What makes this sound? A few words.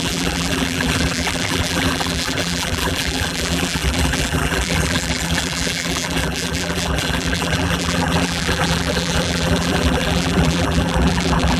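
freight train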